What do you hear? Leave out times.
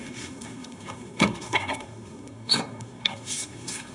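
Small steel pry bar knocking and levering a stuck, rusted front brake pad off the disc rotor: a series of irregular sharp metal clinks and knocks.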